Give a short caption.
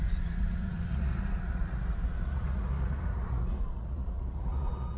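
Road noise inside a van's cabin as it drives slowly over a rough, wet gravel road.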